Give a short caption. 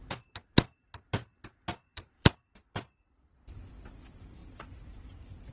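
A hammer striking a hand impact driver seated in a screw on the planer's housing to break the screw loose: about ten sharp metallic strikes in quick, uneven succession.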